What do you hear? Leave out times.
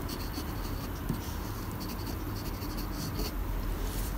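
A pen writing cursive words on paper: faint scratching of the tip across the paper in short strokes, with brief pauses between them.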